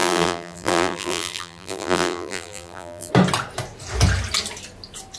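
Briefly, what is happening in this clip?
Water splashing and sloshing in a steel saucepan as hands lift eggplant out of its salted hot-water soak, with knocks of steel pot and bowl.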